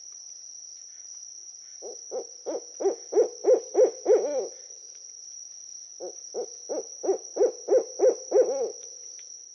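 An owl hooting in two quick runs of about nine short notes each, roughly three notes a second, the second run starting about five and a half seconds in. A steady high-pitched insect drone sounds in the background.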